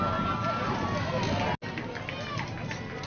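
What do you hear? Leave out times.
Spectators and players calling out and chattering at a softball game.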